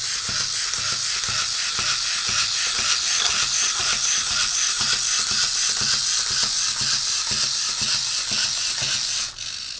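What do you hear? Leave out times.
Otto DIY walking robot's hobby servos whirring and rattling in rapid clicks as the little biped walks at its high speed setting. The sound comes in three runs.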